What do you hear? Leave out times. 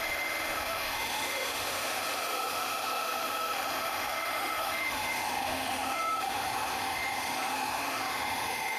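Handheld hair dryer running steadily, blowing air with a thin high whine from its motor.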